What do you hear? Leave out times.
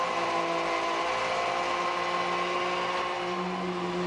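Knocks and clatter of trawl gear being worked.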